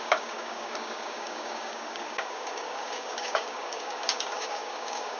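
A few sharp, scattered clicks and taps as a plastic model airplane fuselage is picked up and handled, over a steady faint hum.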